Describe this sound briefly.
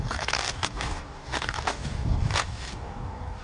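Clear plastic packaging crinkling and crackling irregularly as a large plastic sheet stencil is unwrapped and pulled out.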